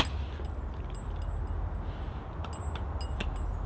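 Metal tags on a dog's collar clinking in light, irregular ticks as the dog noses around in loose soil, with one sharp knock about a quarter of a second in.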